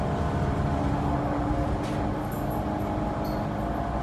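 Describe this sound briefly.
Inside a New Flyer Xcelsior XD40 diesel city bus: the engine and drivetrain run over a steady road rumble.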